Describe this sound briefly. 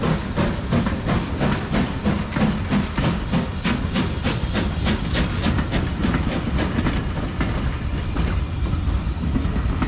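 BR Standard Class 4 2-6-4T steam tank locomotive 80078 coming through with its train.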